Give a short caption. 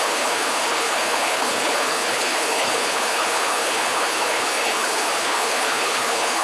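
Steady jet noise inside a Su-27 fighter's cockpit: engines running and air rushing past the canopy, loud and unbroken.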